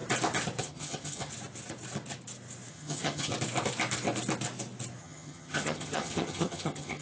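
A deck of oracle cards shuffled by hand: a quick run of light card flicks and slaps, stopping briefly twice before picking up again.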